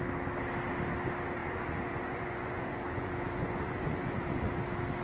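Steady machinery hum from a container ship under way, with a few constant tones over an even noise, and wind rumbling on the microphone.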